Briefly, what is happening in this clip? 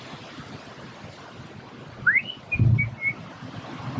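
Steady rush of flowing stream water.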